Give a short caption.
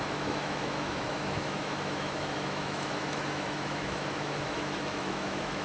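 Steady machine hum: a few fixed low tones over an even hiss, with no change in level or pitch.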